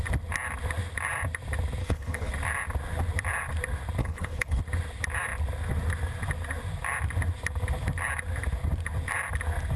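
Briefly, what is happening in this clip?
Wind buffeting the camera microphone with a heavy rumble, over water rushing along the hull of a Cherub dinghy sailing fast downwind.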